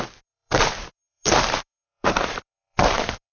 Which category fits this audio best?
Sound effects > Human sounds and actions